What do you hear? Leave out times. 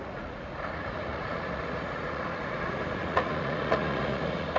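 Scania 124L 470 truck's inline-six diesel engine running as the tractor unit and semi-trailer drive slowly past.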